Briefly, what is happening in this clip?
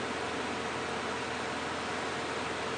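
Cabin noise of a Cessna 177RG Cardinal in flight: its four-cylinder Lycoming engine and propeller running steadily, a drone of several even tones over a constant rush of air.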